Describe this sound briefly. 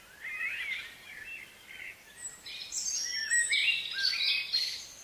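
Birds chirping and singing, a busy run of quick high chirps and sliding notes that comes in bouts with short lulls between them.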